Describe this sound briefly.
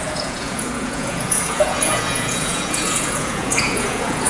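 Aquarium water trickling and splashing steadily, with small irregular splashes and drips throughout.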